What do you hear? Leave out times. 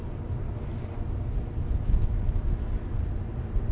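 Wind buffeting the camera's microphone: a loud, uneven low rumble.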